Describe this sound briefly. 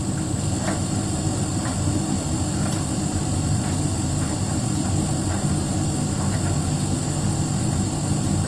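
Hotpoint heat pump tumble dryer running steadily with a low hum and a few faint ticks.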